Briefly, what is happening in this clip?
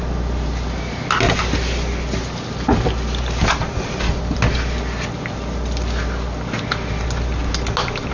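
Plastic soap-making jugs and utensils knocking, tapping and scraping against each other.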